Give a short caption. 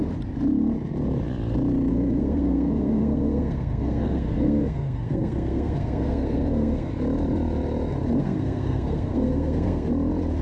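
Off-road motorcycle engine running under load, its revs rising and falling continually.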